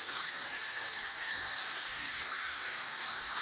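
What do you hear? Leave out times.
Handheld shower sprayer running in a bathtub, warm water spraying over a wet cat to rinse out the first cleaning shampoo.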